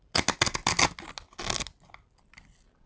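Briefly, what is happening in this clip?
Knife cutting through a bar of soap scored into a grid, the small soap cubes breaking off with crisp crunching.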